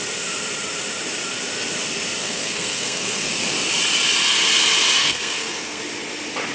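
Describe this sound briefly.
Oxy-fuel cutting torches on a CNC gantry flame-cutting machine hissing steadily as they cut through steel plate.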